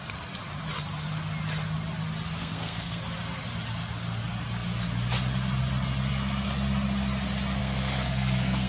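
A motor vehicle engine running at a steady low pitch, growing louder from about three and a half seconds in and easing near the end, with a few brief clicks on top.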